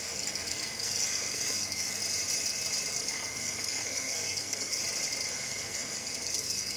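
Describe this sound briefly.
Electric stainless-steel coffee grinder running steadily, its motor humming low while the grinding discs mill coffee beans with a continuous high hiss.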